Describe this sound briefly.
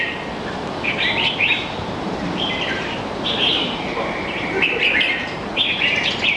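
Caged red-whiskered bulbul singing.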